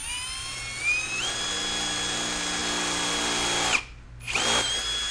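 Cordless drill spinning up with a rising whine, running steadily for a couple of seconds, then stopping, followed by a second short run of about a second. It is drilling a hole through the Jeep's plastic tailgate trim panel at a centering dimple.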